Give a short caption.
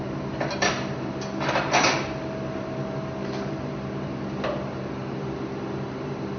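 Forged steel axe head and blacksmith's tongs clanking against the metal ledge of a forge hood as the head is set down.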